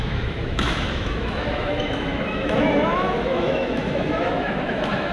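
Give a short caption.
Busy badminton hall.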